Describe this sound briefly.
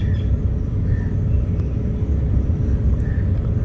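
Steady low rumble of background noise with a faint constant hum.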